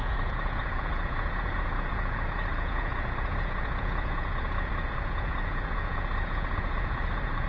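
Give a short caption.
Vintage John Deere tractor engine idling steadily.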